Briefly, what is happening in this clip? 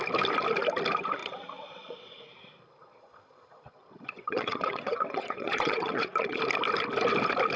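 Scuba regulator exhaust bubbles heard underwater.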